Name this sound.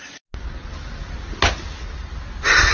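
knock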